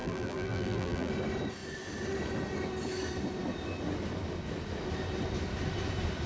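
CSX freight train of hopper cars rolling past at close range: a steady rumble with a constant wheel squeal, and two short, sharp high squeals about one and a half and two and a half seconds in. The last car passes about three seconds in, and the rumble carries on as the train pulls away.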